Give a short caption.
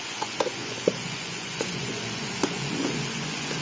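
Steady hiss.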